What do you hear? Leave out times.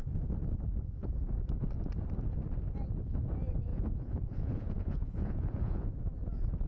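Wind buffeting the camera's microphone: a constant, dense low rumble with gusty flutter.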